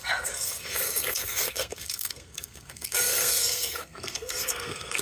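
Crispy fried chicken feet being bitten, torn apart and chewed: close, uneven crunching and crackling with a few sharp cracks.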